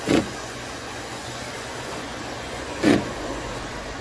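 Frothed milk poured in a thin stream into a glass of espresso, over a steady low hum. Two short louder sounds come through, one just after the start and one near the end.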